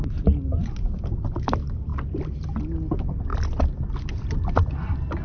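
Water lapping against a drifting jet ski's hull, with wind on the microphone, and scattered clicks and knocks from handling the fishing rod, reel and catch.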